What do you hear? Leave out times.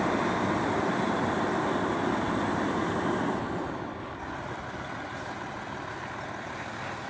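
Freightliner Columbia semi tractor's diesel engine running as the bobtail truck drives slowly on gravel.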